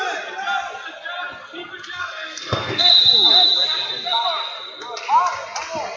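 A wrestler thrown heavily onto the rubber mat in a 4-point Greco-Roman throw: one sharp thump about two and a half seconds in. A long, shrill whistle blast follows at once and stops about two seconds later, over crowd voices echoing in a large hall.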